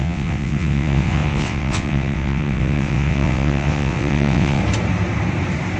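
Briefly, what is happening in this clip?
Diesel engine of a 2000 Hino RG1JSKA bus running steadily while the bus drives, heard from the cab, with a few short clicks or rattles.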